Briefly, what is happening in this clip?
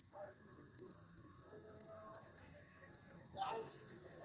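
Crickets chirring at night in one steady, unbroken high-pitched drone, with a faint murmur of voices underneath.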